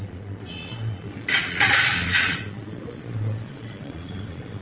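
Steel kitchen utensils clinking and scraping against a frying pan while a fried malpua is pressed and handled in hot oil, with a louder hissing scrape about one and a half seconds in.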